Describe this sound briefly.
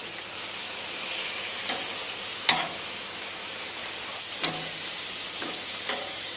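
Marinated carne asada and chicken sizzling steadily on a Blackstone griddle's flat steel top. Metal tongs click against the plate several times as the meat is turned.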